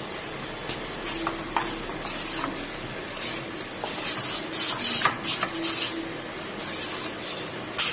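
Steel spoon stirring curd-and-semolina idli batter in a stainless steel bowl, scraping and clinking irregularly against the bowl as the batter is thinned with water. The clinks are busiest around the middle, with one sharper clink near the end.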